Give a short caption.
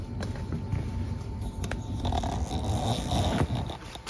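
Leaves and stems rustling and scraping as the garden plants are pushed through.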